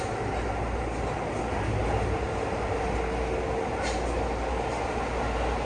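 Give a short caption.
Keihan 3000 series electric train running at speed, heard from the driver's cab: a steady low rumble and running noise in the tunnel.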